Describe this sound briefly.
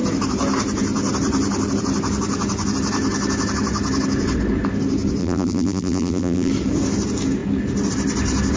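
Coloured pencil scratching on paper, on and off with short pauses, over a steady low hum.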